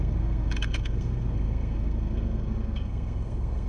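Off-road vehicle's engine running low and steady as it crawls along a rutted dirt trail. A quick run of clicks comes about a second in.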